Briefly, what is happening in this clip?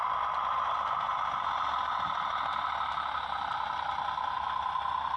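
OO gauge model train running on the layout: a few light clicks.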